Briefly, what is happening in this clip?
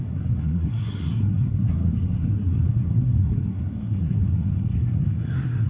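A steady deep rumble with no clear pitch.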